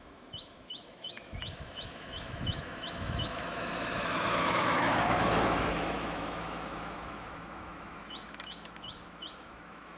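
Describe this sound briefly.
A vehicle passes close by on the road.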